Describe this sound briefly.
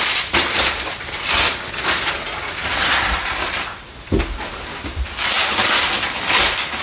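Clear plastic wrapping rustling and crinkling as a padded mat is handled, smoothed and unwrapped.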